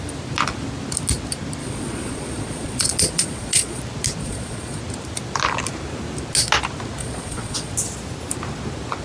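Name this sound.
nail nippers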